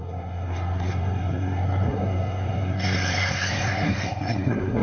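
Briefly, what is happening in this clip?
Class 43 HST power car's diesel engine running as the train moves slowly closer.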